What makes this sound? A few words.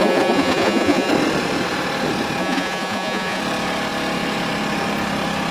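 engine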